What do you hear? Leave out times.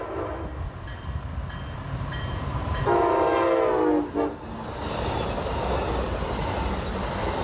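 Amtrak Pacific Surfliner passenger train sounding its horn as it passes: a short blast.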